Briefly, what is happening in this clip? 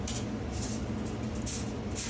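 Charcoal grill sizzling over a steady low rumble.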